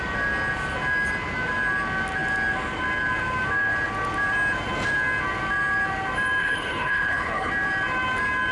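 Two-tone sirens of Dutch emergency vehicles, switching steadily back and forth between a high and a low note, over engine and traffic noise.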